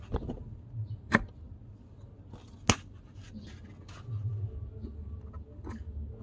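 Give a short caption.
Tiny knife slicing firm orange vegetable into sticks on a miniature wooden cutting board.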